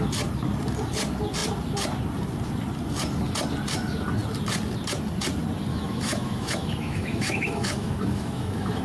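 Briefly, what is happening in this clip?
Cleaver chopping green onions on a wooden chopping block.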